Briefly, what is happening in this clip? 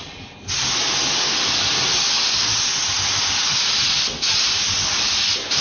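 Compressed-air spray gun hissing as it sprays lacquer onto a wooden boat hull.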